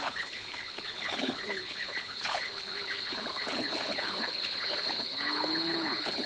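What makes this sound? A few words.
water buffalo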